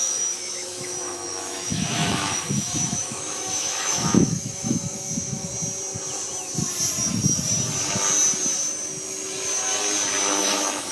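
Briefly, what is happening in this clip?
Radio-controlled model helicopter flying aerobatics: a steady high whine from its drivetrain.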